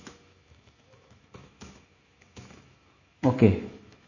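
Computer keyboard keystrokes: a few separate key presses spread over about three seconds, then a spoken "okay" near the end.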